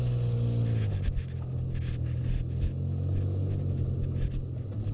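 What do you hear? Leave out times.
Off-road buggy engine running while driving.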